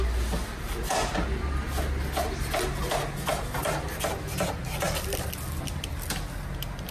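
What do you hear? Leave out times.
Kitchen utensil clatter while fatteh is dished up: a metal ladle knocks and scrapes against an aluminium pot and a plastic takeaway tray. There are scattered sharp clicks, a few of them louder knocks, over a low steady background hum.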